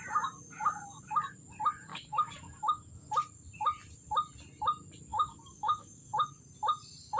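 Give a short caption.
White-breasted waterhen calling.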